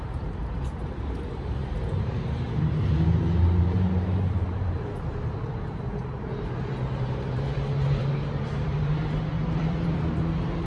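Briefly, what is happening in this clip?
Road traffic noise: a steady low rumble of passing vehicles.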